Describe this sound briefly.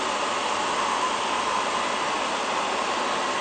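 LL-306 (X500) robot vacuum cleaner running, a steady whirring from its suction motor as it cleans a tiled floor.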